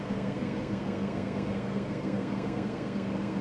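Steady low hum of an air conditioner running, with one constant low tone under a soft even hiss.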